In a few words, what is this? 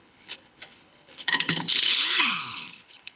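impact wrench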